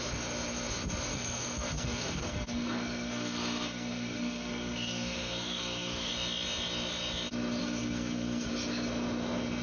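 Craftsman bench grinder running with a steady motor hum, while something held against its spinning wheel makes a scraping rub that comes and goes.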